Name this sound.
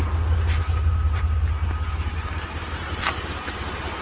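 car engine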